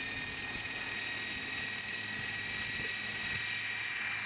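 Radio-controlled scale Bell 47 model helicopter lifting off the grass into a low hover. Its motor and rotors give a steady high whine that rises slightly in pitch, over a low hum, with wind buffeting the microphone.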